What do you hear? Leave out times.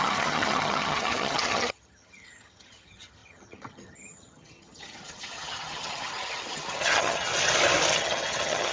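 Liquid being poured into large metal pots and basins, splashing and trickling in two long pours.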